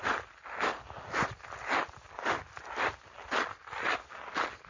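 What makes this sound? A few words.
footsteps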